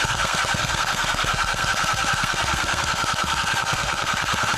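Unlocx 4-in-1 electric gel ball blaster firing fully automatic: a continuous rapid stream of shots at about eleven a second, with the motor and gearbox whining steadily underneath.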